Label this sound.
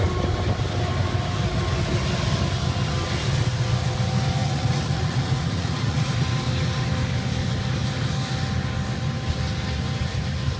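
freight train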